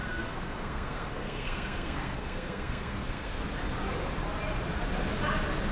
In Hall MRT station
Sony PCM D50+ Soundman OKM II
Zhonghe District, New Taipei City, Taiwan, May 2012